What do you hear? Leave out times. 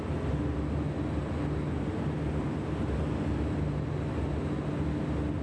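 Standing EH500 electric locomotive with its onboard equipment running: a steady loud hum with several held tones.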